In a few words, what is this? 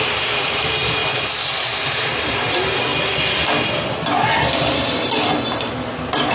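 sizzling pan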